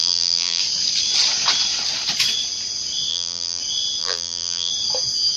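Night chorus of crickets and other insects: a steady high-pitched buzz with a lower chirp pulsing about twice a second. Two brief falling chirps come in the second half.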